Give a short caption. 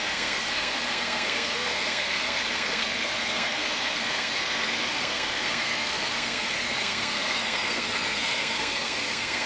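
Homemade band sawmill running with its blade ripping lengthwise through a hardwood acacia beam: a loud, steady, unbroken sawing noise with a high singing tone over the motor.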